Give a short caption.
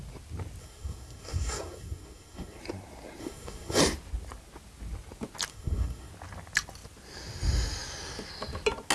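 A person biting and chewing a whole pan-fried block of Spam, giving scattered wet mouth clicks and chewing noises, with a few louder breaths.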